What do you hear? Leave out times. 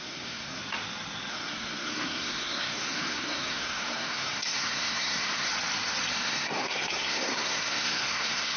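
Chicken pieces frying in hot oil in a pan, a steady sizzle that grows louder.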